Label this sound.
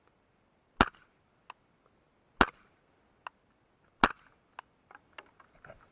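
suppressed rifle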